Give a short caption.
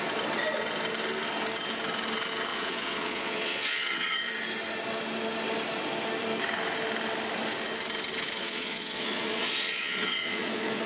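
Metal spinning lathe running, its forming roller working a copper blank over the spinning mandrel: steady machine noise with a constant hum and hiss, and a few brief surges.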